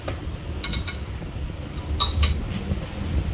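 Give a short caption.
Small metal clinks and clicks of diesel injector parts being handled on a steel workbench, over a low steady hum.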